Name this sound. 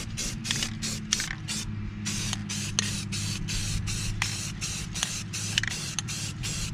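spray paint can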